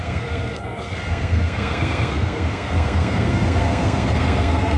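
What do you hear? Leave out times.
Sydney Metro Alstom Metropolis driverless train pulling into the platform and braking: its motor whine glides steadily down in pitch as it slows.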